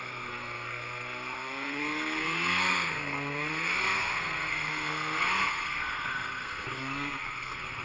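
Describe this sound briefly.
2006 Arctic Cat Crossfire 700 snowmobile's two-stroke twin engine, revving up and falling back over and over as the throttle is worked, with a steady rushing noise underneath.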